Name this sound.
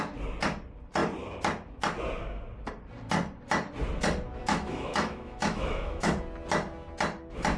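hammer on anvil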